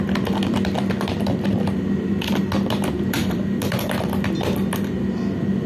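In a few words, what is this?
computer keyboard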